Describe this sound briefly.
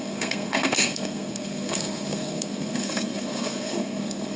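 Plastic display bezel of a Dell Precision 5520 laptop being pressed onto the screen assembly: a few scattered sharp clicks as its edge snaps into place.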